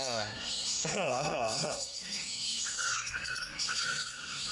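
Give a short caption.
Red-flanked lorikeets chattering with rapid, high-pitched chirps throughout.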